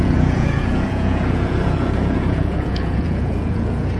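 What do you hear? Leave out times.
ATV engine running steadily at low revs, with small rises in revs a few times.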